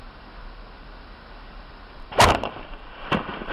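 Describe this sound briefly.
A bow shot at a whitetail deer.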